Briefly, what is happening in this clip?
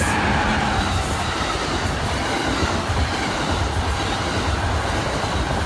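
Passenger train passing close by a station platform, its coaches rumbling and clattering over the rails with a faint, steady high whine from the wheels.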